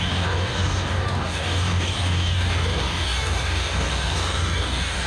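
Steady low rumble of outdoor background noise, with one short, faint high chirp about half a second in.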